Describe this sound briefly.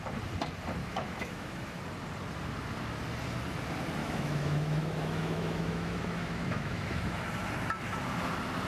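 Road traffic on a wet, slushy street: tyre hiss and vehicle engines.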